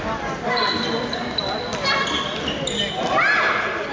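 Echoing voices of players and spectators in a sports hall during an indoor football match, with knocks of the ball on the wooden floor. Near the end there is one shrill sound that rises, holds and falls.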